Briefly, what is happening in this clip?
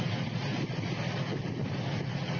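A fishing trawler's engine running steadily as the boat comes slowly into harbour: an even low rumble with hiss above it.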